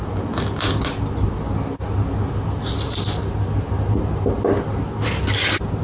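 Small kitchen handling sounds while seasoning a marinade. A click about half a second in, then a short dry sprinkling hiss of salt falling into the bowl. A light knock follows, then another short rustling hiss near the end.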